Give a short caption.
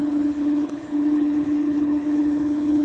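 RGB laser projector running.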